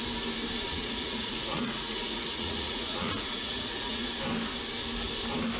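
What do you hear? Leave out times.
Carriage of a moving steam train: heavy low running rumble.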